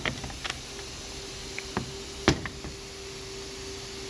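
Several sharp knocks and clicks of plastic evap charcoal canisters being handled and set down on a workbench, the loudest about two and a half seconds in, over a steady faint hum.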